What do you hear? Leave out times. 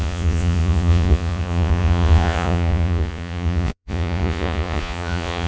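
Taxi car driving along a road, heard from inside: a steady low rumble of engine and tyres.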